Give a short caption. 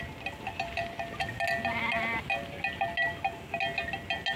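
Small bells on grazing sheep clinking irregularly as the flock moves.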